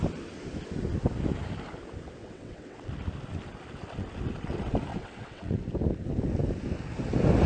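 Shallow surf washing and foaming over black volcanic sand, with wind buffeting the microphone.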